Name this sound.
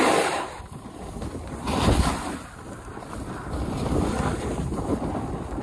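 wind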